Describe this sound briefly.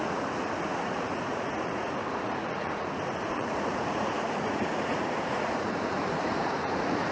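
Fast mountain river rushing over rocks in whitewater rapids, a steady, even noise.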